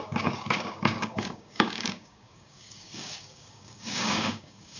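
Light metallic clicks and taps as the clamping nut is fitted onto the spindle of a Bosch GWS 7-125 angle grinder and the tool is handled. After that come three soft swishes about a second apart as the grinder is moved on the floor.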